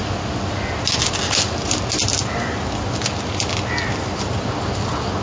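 Scattered sharp clicks and taps over a steady low hum, bunched together about one and a half seconds in with one louder click among them, then a few single clicks later.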